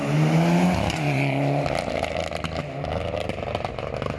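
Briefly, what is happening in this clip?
Mitsubishi Lancer Evolution Group N rally car's turbocharged four-cylinder engine being revved while the car is held for a launch-control start.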